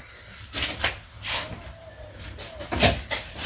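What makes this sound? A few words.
knocking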